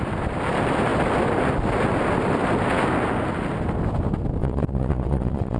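Loud wind rushing and buffeting over the camera's microphone during paraglider flight. About four seconds in the hiss thins and a low rumble remains.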